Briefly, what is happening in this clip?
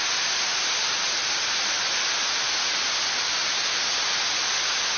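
The twin J52 turbojets of an EA-6B Prowler running at takeoff power, a loud, steady jet roar and hiss.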